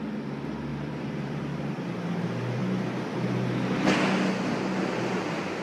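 A small boat's motor running steadily at low speed, with water washing along the hull; the motor's pitch shifts slightly about one and a half seconds in, and a brief rush of noise comes about three and a half seconds in.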